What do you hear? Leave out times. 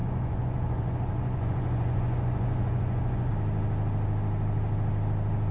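Piper Warrior's four-cylinder Lycoming engine and propeller running steadily, a constant deep hum heard from inside the cabin.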